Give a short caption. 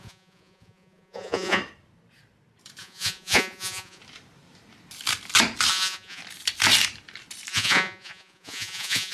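Kitchen handling sounds in turn. First plastic zip-top bag rustling.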